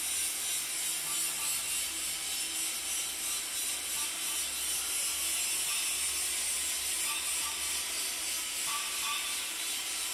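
Electric welding arc on a stainless steel pipe, crackling and hissing steadily as the bead is run, over a low steady hum.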